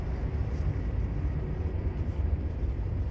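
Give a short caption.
Car driving at speed along a snow-packed road, a steady loud rumble of engine, tyres and rushing air.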